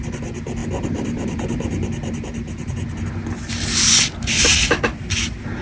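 Felt-tip marker faintly scratching on paper as shapes are coloured in. About three and a half seconds in come a few louder swishes as the sheet of paper is slid and turned on the table.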